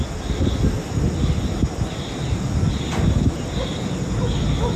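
Wind buffeting the microphone in uneven low rumbles, with insects chirping in short high-pitched bursts repeated every half second or so.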